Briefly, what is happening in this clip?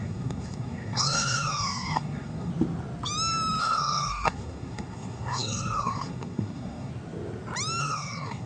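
Kitten meowing again and again.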